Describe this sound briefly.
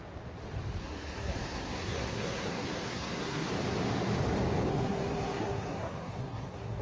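Sea waves breaking on a beach.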